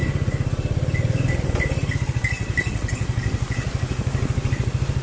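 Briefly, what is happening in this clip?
Motorcycle engine running at low road speed on the move, an even, fast low pulsing beat.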